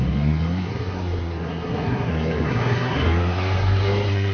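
Off-road 4x4 jeep's engine revving under load in loose dirt. The revs climb in the first second, hold steady, then swell louder a little past the three-second mark.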